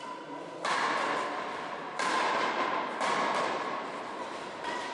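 Badminton rackets striking the shuttlecock during a fast doubles rally: three sharp cracks about a second apart and a fainter one near the end, each ringing out in the echo of a hard-walled hall.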